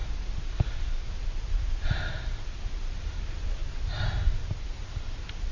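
A rock climber's heavy breathing right at a helmet-mounted microphone, a breath about every two seconds as he works up to the anchor, over a low rumble on the mic and a couple of faint clicks.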